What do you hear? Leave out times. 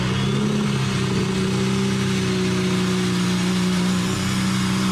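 Diesel pulling tractor running flat out under load as it drags the weight sled, a loud, steady engine note whose pitch wavers only slightly.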